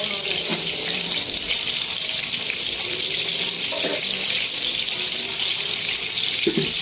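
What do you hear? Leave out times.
Pork sizzling and bubbling in its liquid in a wok: a steady, even hiss.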